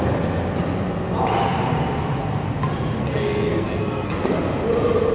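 Badminton rackets striking a shuttlecock in a doubles rally: a few sharp knocks a second or more apart, echoing in a large hall.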